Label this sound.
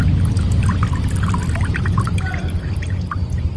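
liquid pouring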